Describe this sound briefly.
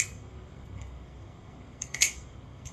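ArtSea Wave balisong (butterfly knife) being flipped.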